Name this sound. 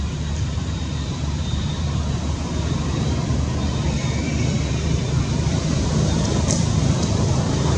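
engine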